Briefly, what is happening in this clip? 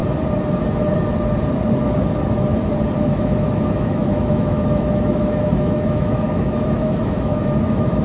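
Steady cabin noise of an Airbus A321 as it moves back from the gate: a low rumble with a constant whine over it.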